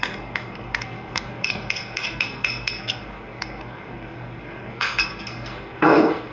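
A spoon clinking against a small glass bowl about a dozen times in quick succession as mustard is scraped from it into a pot of cream, then two louder clunks about four and a half and five and a half seconds in.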